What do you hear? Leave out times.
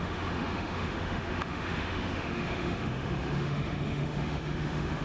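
Diesel commuter train pulling away from the station.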